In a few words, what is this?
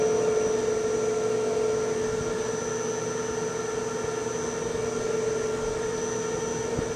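lathe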